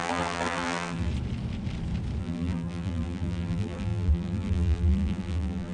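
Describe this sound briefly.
Wet-road hiss of a VW ID.3 electric car's tyres in the rain.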